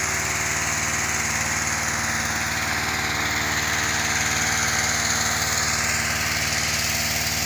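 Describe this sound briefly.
Petrol-engine balloon inflator fan running steadily, a constant engine drone with rushing air, blowing cold air into a hot-air balloon envelope during cold inflation.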